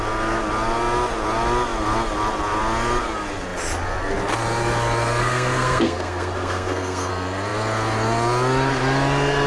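Booster Spirit 50cc two-stroke scooter engine running under changing throttle, its pitch rising and falling. About six seconds in there is a sharp click and the note settles steadier, then climbs again.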